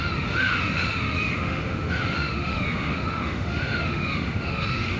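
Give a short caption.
Many crows cawing without pause, their calls overlapping, over a steady low rumble of city background.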